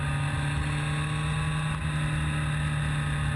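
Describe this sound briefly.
Vehicle engine running steadily, heard on board while riding, its pitch rising and falling gently as speed changes.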